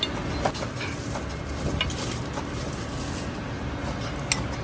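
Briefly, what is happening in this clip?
Metal serving tongs lifting stir-fried lamb off a ceramic plate into a rice bowl, with a few light clinks against the dishes.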